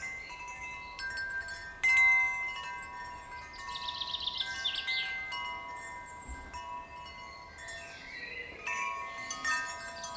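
Rokakku wind chime's six hollow alloy tubes, gold finish, struck by the central wooden striker and ringing in overlapping bell-like tones, with strike after strike and the loudest about one and a half seconds in.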